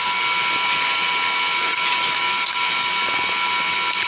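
Masking tape pulled from the roll and pressed over the open end of a stainless steel tube, heard as a few short crackles and clicks of handling. Under it runs a steady faint high-pitched whine.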